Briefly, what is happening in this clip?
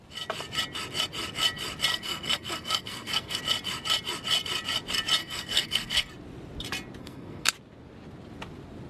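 Bow saw cutting through a branch propped across a log, in quick back-and-forth strokes. The strokes come in four bouts, with short pauses between them that hold a few sharp knocks.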